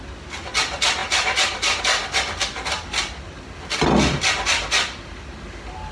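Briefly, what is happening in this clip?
Lemon rubbed on a stainless-steel box grater to take off the zest.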